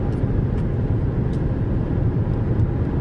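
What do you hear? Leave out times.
Steady road and engine noise of a car driving, heard inside the cabin: an even low rumble with a few faint clicks.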